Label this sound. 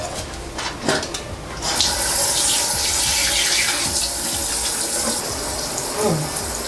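water tap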